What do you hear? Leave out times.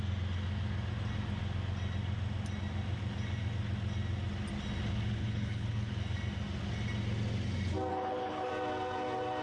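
Approaching diesel freight locomotive with a steady low rumble.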